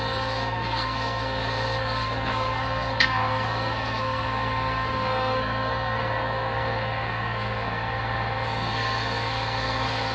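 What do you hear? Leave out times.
Brick lorry's engine running steadily to power its truck-mounted crane's hydraulics as the boom swings packs of bricks, a steady mechanical hum with several level tones.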